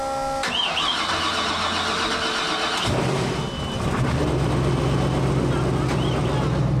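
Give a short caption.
The speedboat's high-performance inboard engines starting up.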